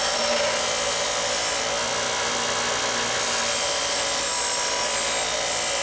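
Ryobi bench grinder running steadily, with the rusty steel of an old meat cleaver held against the spinning wheel to grind off dirt and rust: a steady motor hum under a continuous harsh grinding hiss.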